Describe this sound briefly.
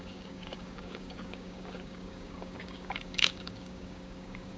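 Scattered small clicks and taps at an irregular pace, a few of them sharper and louder, over a steady low electrical hum.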